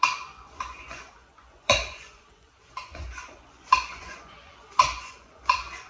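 Kitchen work at a stone counter: about ten sharp, irregular clinks and knocks, each with a short ring.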